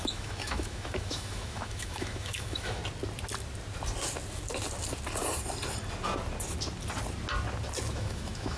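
Close-up eating sounds of a person eating fried rice noodles: chewing with many small wet mouth clicks, and drawing strands of noodles into the mouth.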